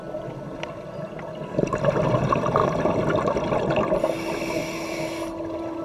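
Scuba breathing underwater: exhaled bubbles gurgling, swelling about one and a half seconds in, then a brief hiss from the regulator.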